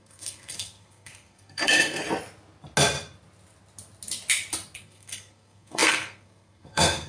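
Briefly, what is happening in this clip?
Eggs being cracked against a glass mixing bowl one after another.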